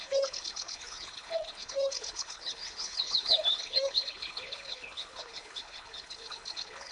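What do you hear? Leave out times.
Small birds singing fast, chattering trilled phrases that come and go in bursts.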